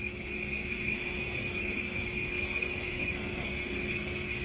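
Steady room tone in a large gymnasium: an even hum with a thin, high-pitched whine running through it.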